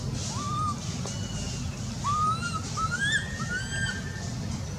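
Infant macaque giving thin whistled coo cries, about five short calls that rise and fall, one about half a second in and the rest bunched in the middle: the distress call of a hungry baby wanting to nurse. A steady low hum runs underneath.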